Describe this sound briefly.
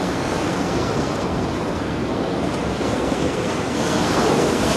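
Ocean surf and waves washing steadily, with wind buffeting the microphone.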